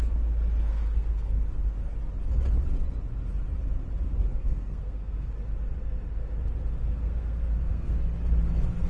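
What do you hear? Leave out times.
Steady low rumble of a vehicle being driven along a road: engine and road noise.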